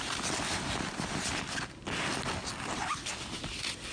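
Rustling and crinkling of a nylon parachute-fabric tote bag being handled and turned over, with a sharp click about two and a half seconds in.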